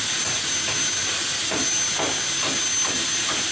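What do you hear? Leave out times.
Electric angle grinder with a cut-off disc cutting into a truck's sheet-metal fender: a steady high whine and hiss, with short irregular rasps as the disc bites into the metal.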